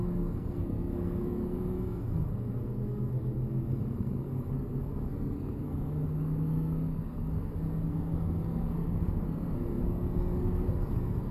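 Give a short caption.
Audi R8's 5.2-litre V10, fitted with an ECU/TCU tune and a BMC intake, driven hard and heard from inside the cabin.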